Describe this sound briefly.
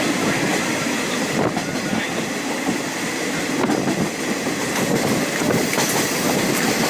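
Kazekko KiHa 48 diesel railcar running along the line, heard from on board: a steady rumble with wheel knocks from the rail joints.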